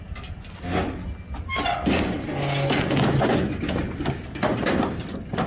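Heifers stepping out of a stock trailer: irregular knocks and clatters of hooves on the trailer floor, with clanks from the trailer.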